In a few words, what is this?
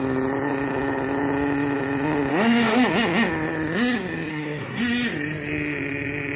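RC nitro engine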